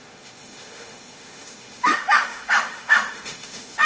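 Loud animal calls: four pitched calls in quick succession about two seconds in, and another beginning near the end.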